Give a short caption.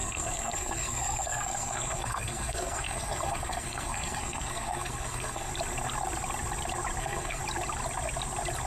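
Water pouring steadily from a bamboo spout and splashing into a shallow, stony pool.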